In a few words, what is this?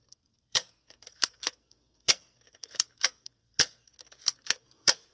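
gel blaster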